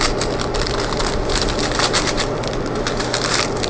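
Small clear plastic zip bags of diamond-painting rhinestones being handled and flattened: the plastic crinkles and the loose rhinestones shift and click inside, in quick irregular bursts.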